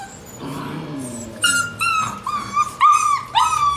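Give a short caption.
Six-and-a-half-week-old Boerboel puppies whimpering and yipping.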